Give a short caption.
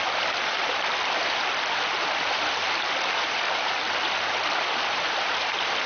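Shallow creek running steadily over a rocky riffle: an even, unbroken rush of water.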